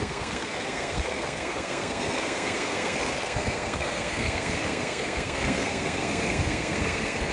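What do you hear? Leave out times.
Highland river in spate, fast brown water rushing and churning over rocks in a steady, continuous rush.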